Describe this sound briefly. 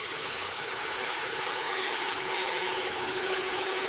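Jakadofsky model gas turbine and main rotor of a large radio-controlled scale EC-135 helicopter running in flight, a steady turbine whine with rotor noise.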